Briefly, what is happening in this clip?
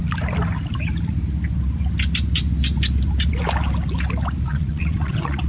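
Feet wading through shallow paddy water, with irregular sloshing and splashing, over a steady low rumble.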